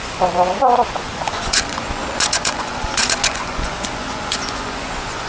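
Chicken giving a brief two-note cluck about half a second in, followed by several quick clusters of sharp clicks and taps.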